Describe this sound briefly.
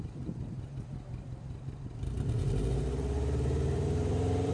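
Subaru Impreza WRX's turbocharged flat-four engine heard at the exhaust tip.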